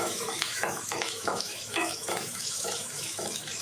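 Shallots sizzling as they fry in oil in a wok, stirred with a wooden spatula that scrapes and taps against the pan in short, irregular strokes.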